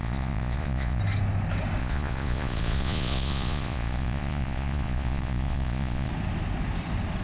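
Diesel engines of a farm tractor and a lorry tractor unit running steadily together, with a brief hiss about two and a half seconds in.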